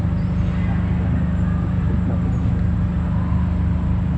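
Low, steady drone of an idling engine. A few faint, short high chirps sound over it.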